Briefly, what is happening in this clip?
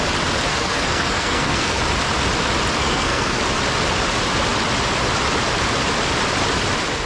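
Fast stream rushing over rocks in rapids and small falls, a steady rush of water.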